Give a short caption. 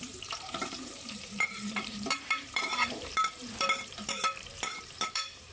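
Metal spoon scraping chopped vegetables off a plate into an aluminium pot.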